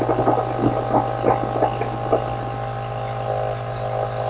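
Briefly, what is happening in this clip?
Steady low electrical mains hum.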